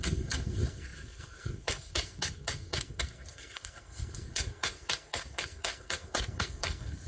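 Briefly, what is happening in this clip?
Kitchen knife cutting into a whole fish on a plastic cutting board.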